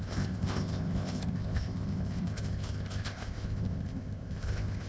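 Steady low hum of an idling vehicle engine, with light rustling of a plastic bag and clothes being handled.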